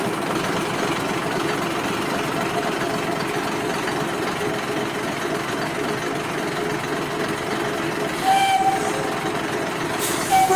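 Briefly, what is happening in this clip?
Small diesel shunting locomotive running as it pulls a rake of coaches into the platform.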